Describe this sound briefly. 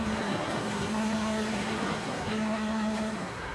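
Railway station hall ambience.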